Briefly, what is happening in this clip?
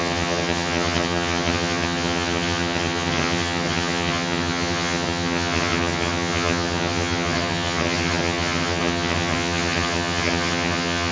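Long freight train of BCNA covered wagons rolling across a concrete river bridge: a steady, loud rumble of wheels on the rails and bridge.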